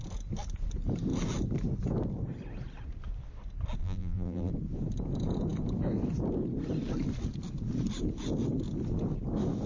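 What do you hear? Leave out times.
Wind buffeting the microphone, with water slapping and lapping against a kayak hull, in a loud, uneven rush with many brief gusts and splashes.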